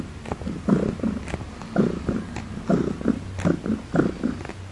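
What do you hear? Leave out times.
Tabby cat purring steadily at close range while kneading a blanket, a rapid pulsing rumble.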